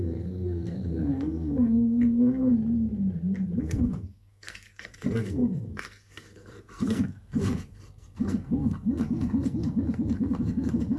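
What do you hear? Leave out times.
Fisher & Paykel SmartDrive washing machine motor spun by hand as a generator.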